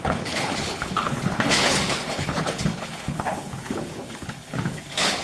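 Highland cattle hooves clattering and knocking on a livestock trailer's slatted ramp as the animals walk down and out, in irregular knocks with a couple of louder noisy rushes.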